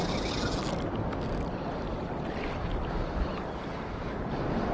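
Small waves of calm surf washing and sloshing around a wading angler, with wind rushing over the microphone.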